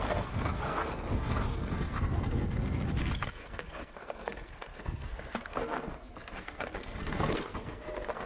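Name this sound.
wind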